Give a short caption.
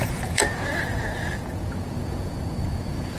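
Baitcasting rod and reel being worked from a kayak.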